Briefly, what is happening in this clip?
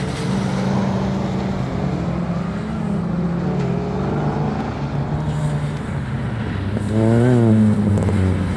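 Mini Cooper's four-cylinder engine driven hard around a cone course, its note climbing and dropping in pitch again and again as the driver accelerates and lifts between the cones.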